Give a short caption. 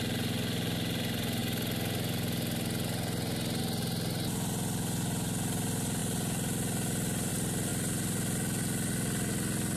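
Yanmar two-wheel hand tractor's single-cylinder diesel engine running steadily as it pulls a plough through a wet rice paddy.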